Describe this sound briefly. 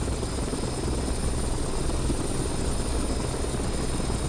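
Steady drone of a helicopter's engine and rotor, with a thin high whine running over it.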